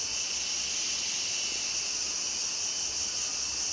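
Chorus of tropical rainforest insects: a steady, high-pitched, unbroken drone.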